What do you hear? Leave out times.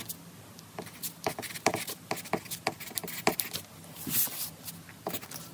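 Pencil writing on paper: faint, irregular scratches and small taps of the lead on the sheet, very quiet.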